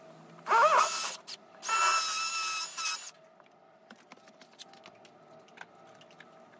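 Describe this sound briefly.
Power drill boring holes into a plastered wall for wall plugs.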